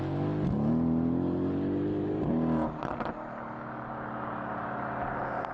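Mercedes-AMG GT's twin-turbo V8 accelerating hard, its pitch rising through the revs with an upshift about two seconds in. Then the throttle is lifted with a few exhaust crackles, and the engine settles to a steady lower drone.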